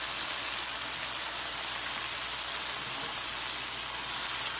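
Tomato-caper pan sauce sizzling steadily in a hot wok, just after a quarter cup of water has gone in.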